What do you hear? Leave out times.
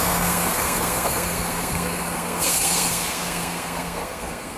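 A train running through the station.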